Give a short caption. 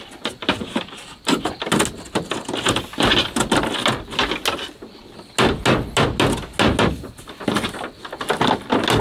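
Flat bamboo strips clacking and knocking against each other and the bamboo-slat floor as they are woven and pushed into place, in rapid runs of sharp clicks with short pauses between.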